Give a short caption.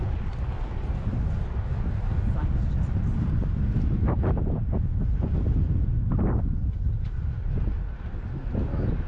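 Jeep Gladiator driving slowly along a dirt track: a steady low rumble of engine and tyres, with wind buffeting the microphone.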